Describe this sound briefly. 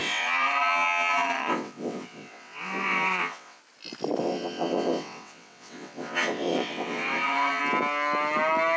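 Charolais cattle in a pen mooing and bawling, about eight separate calls one after another, some low and some high-pitched.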